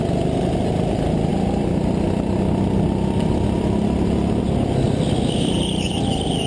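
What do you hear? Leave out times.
Go-kart engine running hard, heard from on board the kart, its pitch rising and falling as it speeds up on the straights and backs off for the corners.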